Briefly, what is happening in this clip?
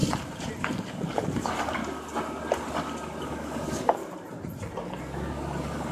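A 1999 Jeep Cherokee's engine running at low revs while crawling along a dirt trail.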